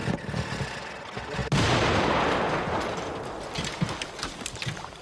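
Small car engine idling, then about two seconds in a sudden explosion as the Zaporozhets car blows up: a loud blast that fades into a long rush with scattered crackles. The characters put it down to petrol dripping onto the exhaust.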